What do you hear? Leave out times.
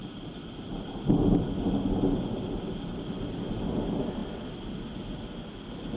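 Thunder.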